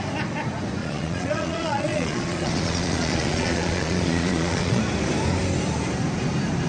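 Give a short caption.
Many motorcycle engines running as a slow procession of motorbikes passes by, with people's voices mixed in.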